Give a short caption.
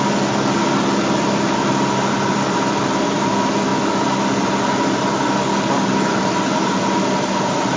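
Cessna 172's 180-horsepower piston engine and propeller running steadily, heard from inside the cockpit as a constant drone with no change in power.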